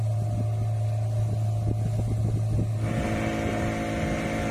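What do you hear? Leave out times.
Small wooden fishing boat's motor running steadily underway.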